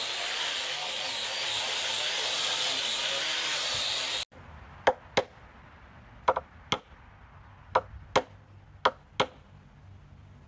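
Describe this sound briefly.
Scissors snipping through sandpaper.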